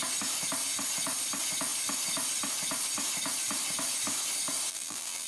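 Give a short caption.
Roberts duplex steam pump running dry on compressed air: a steady hiss of exhaust air with a fast, even knocking as the pistons and valves bang back and forth, which happens because there is no water in the pump end.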